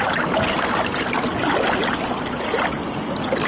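River water lapping and gurgling in small wind-driven waves, with irregular little splashes.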